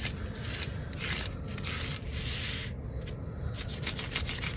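Large paintbrush scrubbing black watercolour paint into crumpled, crayon-waxed paper: a run of brushing strokes, longer at first, then quick short strokes from a little under four seconds in.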